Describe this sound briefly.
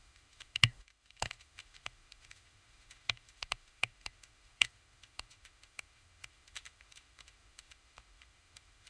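Raindrops ticking irregularly on a GoPro's housing as sharp clicks, over a faint hiss of rain.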